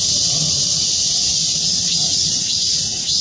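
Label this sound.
cicada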